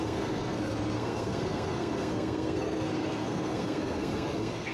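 Steady machinery drone with a constant low hum, the background noise of a metal workshop; it does not change, and there are no knocks or clicks.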